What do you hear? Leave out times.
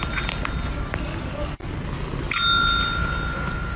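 A desk service bell, pressed by a cat's paw, gives several bright dings, about four in all.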